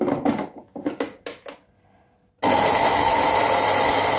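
A small plastic grinder jar clatters a few times as it is set and locked onto an electric spice grinder base. About two and a half seconds in, the grinder's motor starts suddenly with a loud steady whir, grinding whole spices down to powder.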